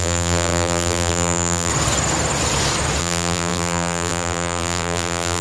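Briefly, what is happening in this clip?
Insects trilling steadily in one high, unbroken tone, over a rustling haze from walking through tall grass.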